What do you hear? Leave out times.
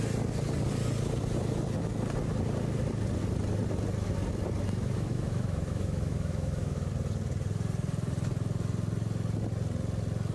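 Motorcycle engine running under way at road speed.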